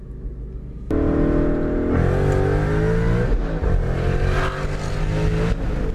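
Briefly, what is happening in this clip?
Supercharged Ford Mustang GT's V8 through a Corsa Extreme cat-back exhaust, heard from inside the cabin with the window down: a steady low cruise with a few sharp ticks.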